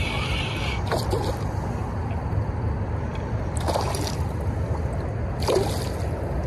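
A hooked bass splashing at the water's surface near the bank during the fight, a few short sloshing splashes about 0.5, 3.5 and 5.5 seconds in over a steady low background rush.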